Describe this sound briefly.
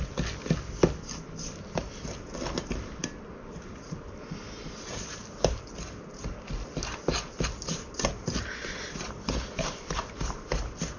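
Bread dough being stirred by hand in a mixing bowl.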